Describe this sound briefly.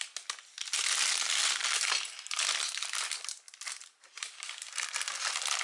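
A cardboard Lego set box being opened by hand.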